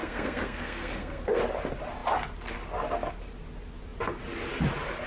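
A large rolled diamond painting canvas with its clear plastic cover sheet being unrolled and smoothed flat by hand: rustling and crinkling with a few sharp crackles, the loudest about a second in.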